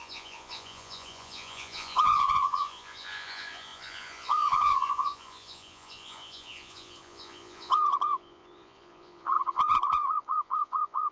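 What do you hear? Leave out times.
Zebra doves (local perkutut) cooing: repeated phrases of quick staccato coos, some short and some long rolling runs.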